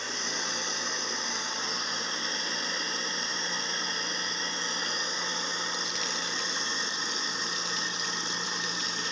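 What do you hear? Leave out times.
Kitchen-sink garbage disposal running with tap water pouring into it, a steady motor hum under the hiss of the water, while the drain stays clogged.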